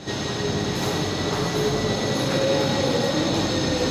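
Steady background hum and hiss in a room, with faint steady high-pitched tones and no distinct events.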